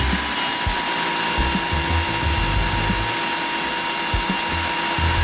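A small electric motor, like a power tool's, whirs up to speed at the start and runs steadily with a high whine over a hiss. It begins to wind down in pitch at the very end.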